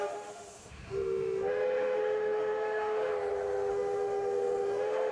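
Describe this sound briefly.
Victorian Railways K-class steam locomotive K 100's chime whistle: two short blasts.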